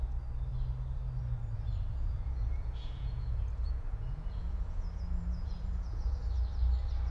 Friedhof Columbiadamm, Berlin - cemetery ambience
12:24 Friedhof Columbiadamm, Berlin
(remote microphone: AOM 5024HDR/ IQAudio/ RasPi Zero/ 4G modem)